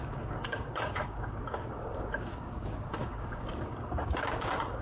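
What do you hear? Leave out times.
Scattered metallic clicks and clinks of a wrench working the high-pressure fuel hard-line fitting under the intake manifold of a 2.0T TSI engine.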